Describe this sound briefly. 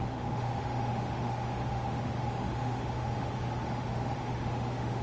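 Steady low hum with a faint, unchanging whine above it: room tone with the air conditioning running.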